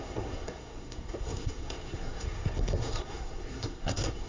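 Scattered small clicks and taps of metal brooches being handled and set down, with a louder knock about four seconds in.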